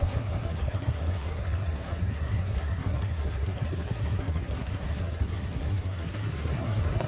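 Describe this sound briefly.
Helicopter in flight.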